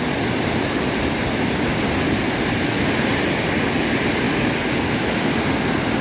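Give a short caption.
Atlantic surf breaking on a sandy beach: a steady rushing wash of waves, with no single crash standing out.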